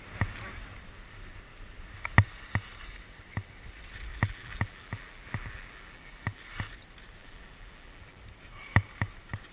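Skis scraping and sliding slowly over firm snow, with about a dozen irregular sharp clacks and knocks of skis and poles.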